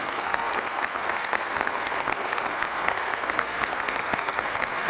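A large audience applauding steadily: a dense patter of many hands clapping at once.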